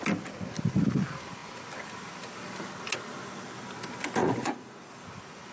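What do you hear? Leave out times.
Door handle, latch and hood-release clunks of a 2002 Chevrolet Cavalier as the door is opened and the hood release is pulled to pop the hood.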